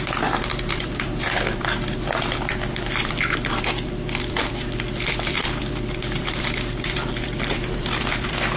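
MRE dried fruit mix packet, just slit down its side, crinkling as hands pull the laminate pouch and inner wrapper apart: irregular crackles and rustles over a steady low hum.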